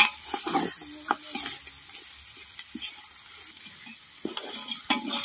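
A metal ladle stirring chicken pieces and tomatoes in a metal pot, scraping and clinking against the sides several times, over a faint sizzle of the chicken frying.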